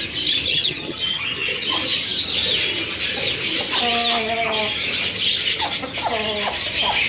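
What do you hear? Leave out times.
Chickens and small caged birds: a steady chatter of short high chirps.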